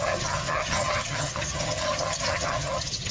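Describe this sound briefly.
Chopped garlic sizzling and crackling in hot oil in a nonstick wok, with a spatula stirring and scraping it around the pan in repeated strokes.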